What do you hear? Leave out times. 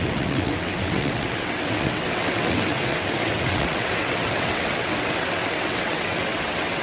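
Heavy rain pouring steadily.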